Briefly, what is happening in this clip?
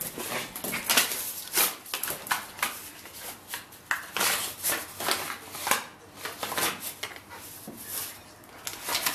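A small dog shredding paper: irregular crinkling and tearing of paper throughout.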